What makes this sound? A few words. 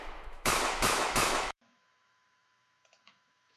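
gunshot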